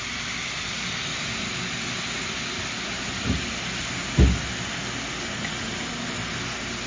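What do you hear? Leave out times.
Rotary floor machine with a solution tank running steadily, its spinning brush scrubbing shampoo into a wet area rug. A few short sharp knocks cut through.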